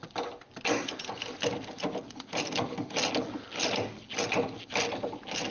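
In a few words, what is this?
ratchet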